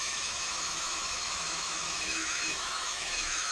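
Cordless drill spinning a wire brush against the rusty steel of a drill press to scrub the rust off: a steady, even whirring hiss with no change in speed.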